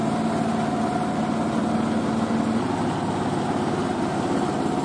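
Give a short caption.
Mobile rice mill's engine running steadily, driving the milling machinery.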